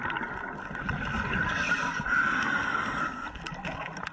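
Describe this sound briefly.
Scuba diver breathing underwater through a regulator.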